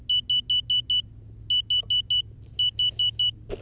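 An FPV quadcopter's buzzer beeps in three quick runs of high, even beeps, about five a second, sounding while the craft lies crashed in a bush. Near the end there is a burst of rustling and knocking as the quadcopter is moved out of the leaves.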